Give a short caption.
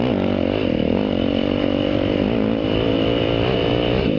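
Dirt bike engine running hard under the rider, its pitch rising and falling again and again as the throttle is worked over rough ground, heard close up with rattling from the bike.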